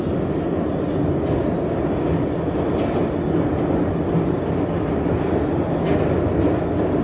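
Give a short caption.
R160 subway car running through a tunnel, heard from inside the car: a steady rumble of wheels on rail with occasional faint clicks.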